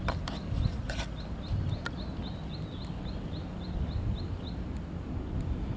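Outdoor ambience: a short high chirping call repeated about four times a second that stops about five seconds in, over a steady low rumble, with a few sharp knocks in the first two seconds.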